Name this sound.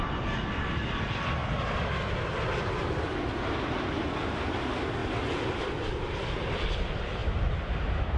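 jet airliner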